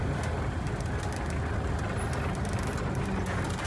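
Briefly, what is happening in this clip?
1929 Ford Model A's four-cylinder engine running as the mail truck rolls slowly at low speed.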